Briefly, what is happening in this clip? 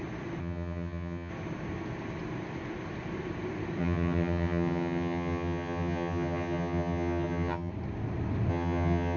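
Jet airliner cabin noise during taxi: a steady engine and ventilation hum.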